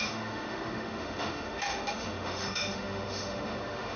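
A serving utensil clinking against a bowl and plate as green beans are dished up: three sharp clinks spread over the first three seconds.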